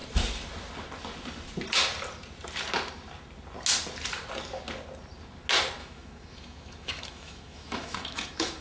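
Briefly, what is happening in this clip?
Thin plastic water bottle crinkling and crackling as it is squeezed and crushed while being drunk from: a series of sharp crackles.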